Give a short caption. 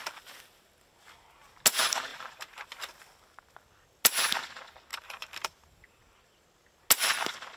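Air rifle fired repeatedly at a wild boar.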